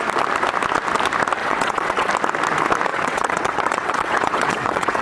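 Audience applause: a steady round of clapping from many people.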